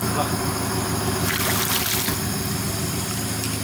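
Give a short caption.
Water splashing and dripping from a fishing net being hauled out of a river into a wooden boat, over the steady hum of an idling boat engine.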